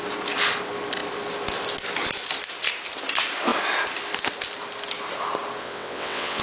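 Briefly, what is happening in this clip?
Shih tzu moving about close to the microphone.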